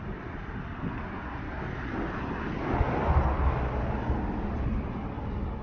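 A road vehicle passing by. Its engine and tyre noise builds to a peak about three seconds in, then fades away.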